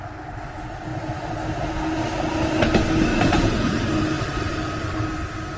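Heritage electric tram passing on its rails, with a steady hum. The rumble swells to its loudest about two and a half to three and a half seconds in, then eases off.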